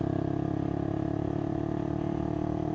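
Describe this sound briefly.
Motorcycle engine running steadily at cruising speed, its note easing down slightly.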